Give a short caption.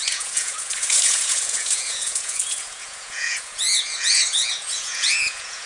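Small birds chirping over and over in short, high calls, in quick runs with gaps between them.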